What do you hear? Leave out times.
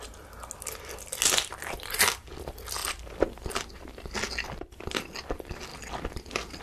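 Close-miked chewing and crunching of pan-fried pollack-roe dumplings, the crisp fried skin crackling between the teeth.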